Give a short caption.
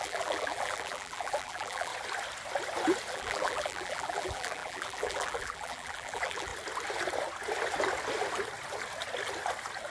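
Shallow river running steadily over its bed, a continuous rippling water sound.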